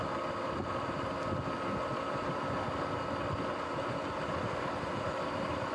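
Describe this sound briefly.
Sur-Ron X electric dirt bike riding on pavement.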